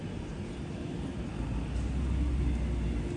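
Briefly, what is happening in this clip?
City street traffic: road vehicles running past.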